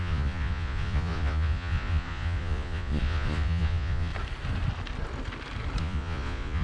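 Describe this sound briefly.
Wind buffeting the microphone in a steady low rumble while a mountain bike is ridden along.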